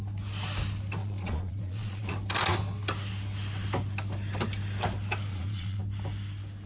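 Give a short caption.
Sleeping-car compartment door locks being handled.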